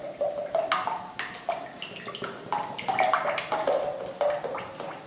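Cooking oil poured from a plastic bottle into a wok (kadhai): an irregular run of small splashes and glugs that stops about four and a half seconds in.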